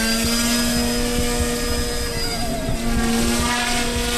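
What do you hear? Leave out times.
OMP Hobby M1 micro electric RC helicopter spooling up.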